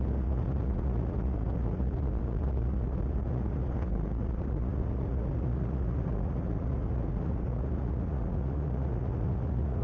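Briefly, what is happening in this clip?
Embraer E-Jet's twin turbofan engines at takeoff power, heard from inside the cabin over the wing: a loud, steady rumble as the airliner lifts off and climbs.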